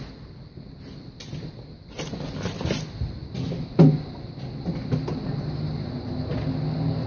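Rustling, clicks and knocks as a rider handles a Yamaha YZ450F dirt bike and climbs onto it, with one sharper knock about three and a half seconds in. The engine is not yet running.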